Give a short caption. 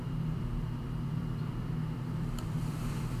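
Steady low mechanical hum with a thin, faint high whine above it, constant background machine noise on the microphone.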